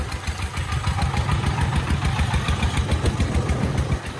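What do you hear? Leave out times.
Công nông farm truck's single-cylinder diesel engine chugging with a fast, even beat as it drives loaded with gravel. The loudness drops suddenly a few times.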